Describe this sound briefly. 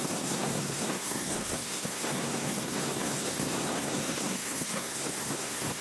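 Hypertherm Powermax 105 plasma torch cutting through 20 mm-thick mild steel pipe: a loud, steady hiss of the plasma arc.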